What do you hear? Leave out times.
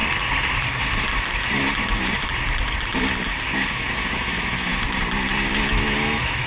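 Dirt bike engine revving up and down as the bike rides a rough trail, with wind noise on the microphone. A few sharp knocks cut through.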